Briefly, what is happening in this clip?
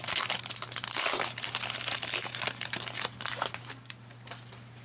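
Foil trading-card pack wrapper crinkling as it is torn open by hand.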